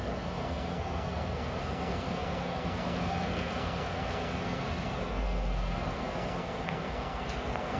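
Neobus Mega BRT bus running along the road, a steady low engine drone and road noise heard from inside the passenger cabin, with a brief low thump about five and a half seconds in.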